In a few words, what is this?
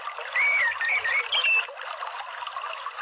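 thrush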